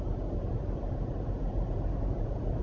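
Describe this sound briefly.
A car's cabin noise: a steady low rumble of the running car heard from inside.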